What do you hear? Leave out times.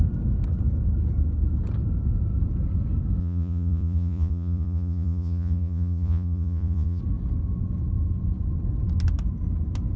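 Cabin noise of an Airbus A340-300 rolling out on the runway just after landing, spoilers deployed: a loud steady low rumble with a thin engine whine that slowly falls in pitch as the aircraft slows.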